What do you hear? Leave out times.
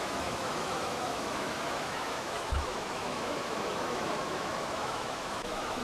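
Steady rushing of falling water and spray, a continuous hiss, with a faint murmur of people's voices underneath.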